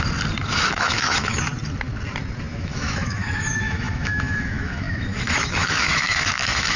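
Newspaper wrapping rustling and crinkling as miniature terracotta pots are unwrapped, in two bursts, one about half a second in and one near the end, with a few light clay knocks between as the small pots are set down.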